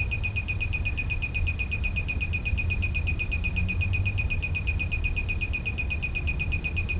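Ninebot One E+ electric unicycle beeping rapidly, about six high-pitched beeps a second, with its power button held down through the reset-mode cycle. The beeping breaks off for a moment near the end and starts again.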